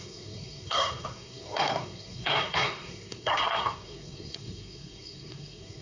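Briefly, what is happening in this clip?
A large glass mixing bowl being set down and shifted on a cloth-covered granite countertop: a few short knocks and scrapes.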